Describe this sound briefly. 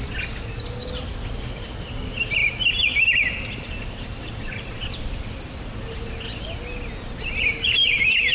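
Steady, high-pitched insect drone, like cicadas or crickets.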